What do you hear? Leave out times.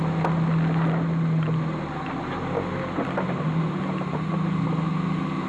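Nissan Xterra engine running at low speed as the SUV crawls along a rough dirt trail.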